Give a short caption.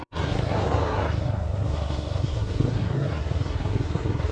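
Motorcycle engine running while being ridden, heard from the bike itself as a steady low drone mixed with road and wind noise.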